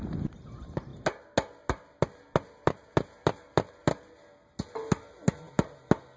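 Claw hammer driving roofing nails through aluminium roof flashing: a quick run of about a dozen sharp strikes, roughly three a second, then a brief pause and five more strikes.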